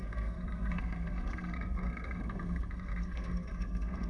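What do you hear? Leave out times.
Electric trolley car running along its track: a steady low rumble with a hum, and scattered clicks and knocks from the wheels on the rails.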